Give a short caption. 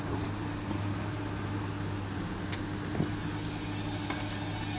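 Hydraulic excavator's diesel engine running steadily under load as its bucket digs into soil and rubble, with a few short knocks.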